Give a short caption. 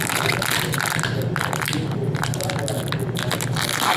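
Foil trading-card pack wrapper crinkling and tearing as it is opened by hand, an irregular run of crackles.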